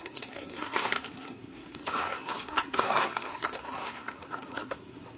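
Loose metal nuts, bolts and washers clinking and rattling as a hand rummages through a box of used hardware, searching for one fastener. Irregular clatter throughout, with a few louder clusters of clinks.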